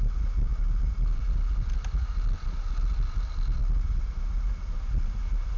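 Loud, gusting wind rumble buffeting the microphone, with a faint steady high hum underneath.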